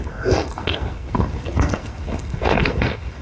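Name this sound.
footsteps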